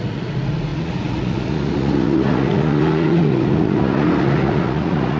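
Mercedes-AMG GLE 63 S's twin-turbo V8 heard from inside the cabin while the SUV accelerates. Its note rises in pitch, dips about halfway through, then holds steady.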